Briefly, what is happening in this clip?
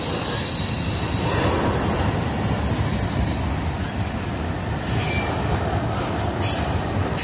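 CSX autorack freight cars rolling past close by.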